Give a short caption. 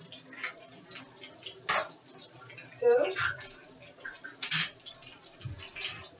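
Kitchen work at a counter: scattered sharp knocks and clinks of eggs being cracked against a bowl and things set down.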